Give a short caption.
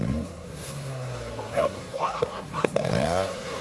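Trials motorcycle engine revved in repeated short throttle blips.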